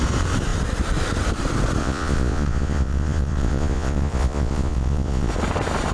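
Honda XRE 300's single-cylinder engine running as the motorcycle cruises down the road, with wind buffeting the rider-mounted microphone in an uneven low rumble.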